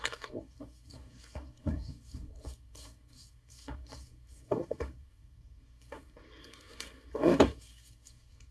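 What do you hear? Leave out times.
Handling noise from a Dremel 4000 rotary tool and its black plastic guide attachment.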